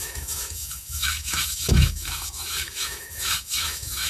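Paracord pulled back and forth over a shop-towel strip wrapped around a steel crankshaft journal, spinning the crank: faint, repeated rubbing strokes of cord and rag working through polishing compound. A single sharp knock about two seconds in is the loudest sound.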